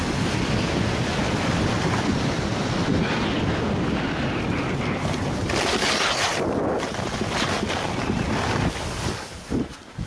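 Wind buffeting the microphone during a fast downhill run on snow, over a steady hiss of sliding on the snow. About five and a half seconds in comes a louder, sharper hiss as a turn cuts through chopped-up snow, and the noise dips briefly near the end.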